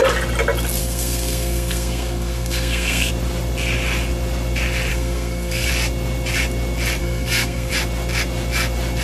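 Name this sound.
water tap, razor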